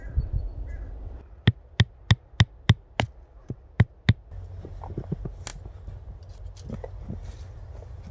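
Hatchet striking a tent peg to drive it into snowy ground: six sharp knocks about three a second, a short pause, then two more. Afterwards there are footsteps crunching through snow.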